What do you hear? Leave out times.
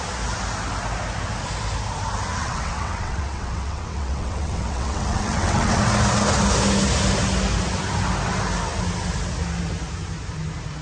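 A motor vehicle passing.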